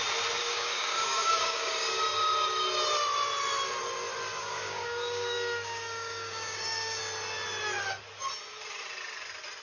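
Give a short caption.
Handheld electric planer running over pallet-wood boards in three passes, its whine sinking slowly in pitch during each pass.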